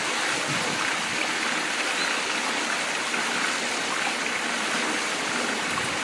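Running water flowing steadily, an even rushing hiss with no breaks.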